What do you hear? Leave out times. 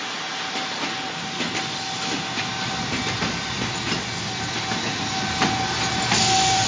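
Freight train passing close by.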